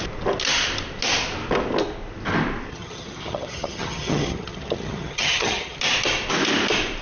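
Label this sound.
slide hammer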